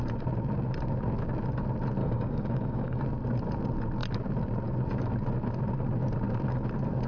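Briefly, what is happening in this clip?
A steady motor hum that holds the same level throughout, with scattered faint clicks over it.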